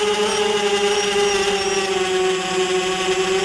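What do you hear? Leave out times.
Drone's electric motors and propellers whining steadily, heard from the camera on board.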